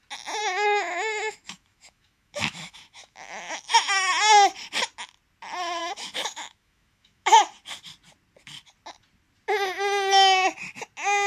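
Sleeping infant crying out in short, high cries of about a second each, separated by pauses, with fainter sounds near the end: crying in its sleep, which the uploader takes for a nightmare.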